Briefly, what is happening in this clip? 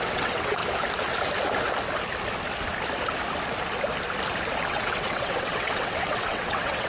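Shallow mountain stream flowing over a rock bed, water rushing and splashing steadily through a small riffle close by.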